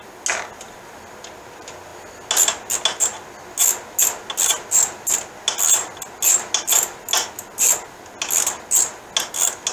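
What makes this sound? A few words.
ratchet wrench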